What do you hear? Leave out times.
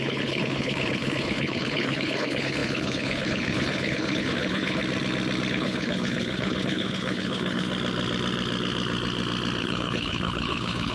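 Fifth-generation Chevrolet Camaro cold start.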